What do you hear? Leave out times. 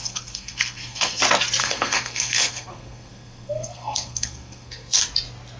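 Irregular light clicks, taps and rustling of small objects being handled close to the microphone, in scattered bursts with short gaps between.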